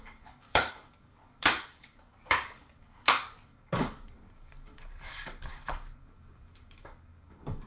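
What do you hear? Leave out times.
A metal Upper Deck The Cup hockey card tin and its contents being handled: a string of sharp clicks, knocks and clatters as the tin is opened and the cards taken out.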